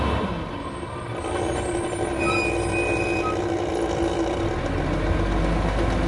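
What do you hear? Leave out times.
Diesel engine of an old Peterbilt 310 garbage truck with an Amrep automated side-loader running as it pulls up.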